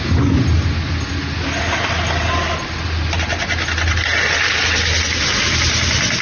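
Metal spinning machine running with a steady low motor hum. About three seconds in a rapid rattling starts, and a second later a loud scraping hiss joins it as the tool works against the spinning metal.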